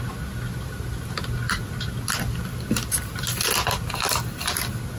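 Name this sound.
paper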